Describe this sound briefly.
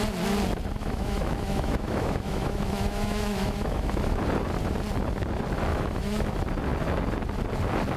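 DJI Phantom 2 quadcopter's motors and propellers buzzing, heard close up from the onboard GoPro, with wind noise on the microphone. The pitch of the motor whine shifts several times as the throttle changes.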